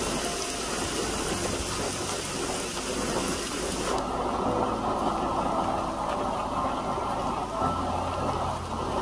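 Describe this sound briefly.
Heavy rain falling, a dense steady hiss.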